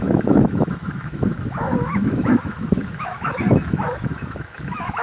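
Hunting dogs giving tongue on a rabbit hunt: short, wavering baying calls a few times, over repeated low thumps of rumble on the microphone.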